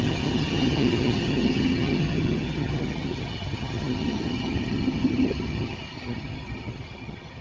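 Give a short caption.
DSB passenger train (IC4 unit with a Vectron electric locomotive and coach) running through the station.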